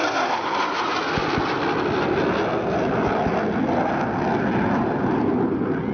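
F/A-18 Hornet's twin turbofans in afterburner on a low pass, the roar falling sharply in pitch as the jet goes by, then a steady rumble. A few dull low thumps sound in the rumble.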